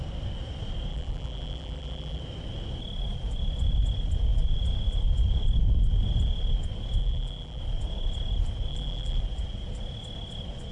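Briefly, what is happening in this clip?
Crickets trilling, a steady high-pitched chirring that pulses at an even rate, over a deep continuous rumble.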